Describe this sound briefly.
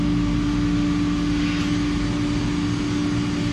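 Automatic corrugated cardboard baler running: its hydraulic power unit gives a steady, even hum.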